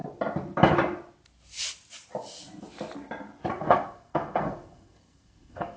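Steel crankshaft knocking and clanking against the crankcase as it is fed by hand into the main bearing bore of a D15 diesel engine: a run of sharp metal knocks with short ringing, easing off briefly near the end.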